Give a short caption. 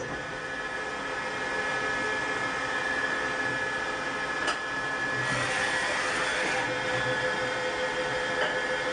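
Dahlih DL-MCV 1020 BA CNC vertical machining centre running its axes: a steady mechanical whine of several tones as the table and spindle head traverse.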